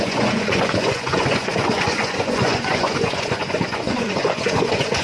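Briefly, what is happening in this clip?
A herd of water buffalo moving over wet, muddy ground: many hooves squelching and splashing at once in a dense, uneven patter.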